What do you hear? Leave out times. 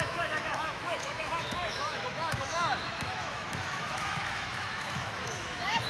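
Indoor basketball game sounds: the ball bouncing on a hardwood court, many short sneaker squeaks, and players and spectators calling out, all over the ring of a large hall.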